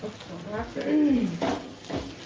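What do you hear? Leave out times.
Vegetables sizzling as they fry in oil in pans, with a spatula stirring and scraping in short clicks.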